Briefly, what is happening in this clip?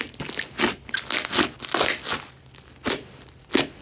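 Thick glossy slime being squeezed, pressed and stretched by hand, giving quick irregular sticky crackles and clicks.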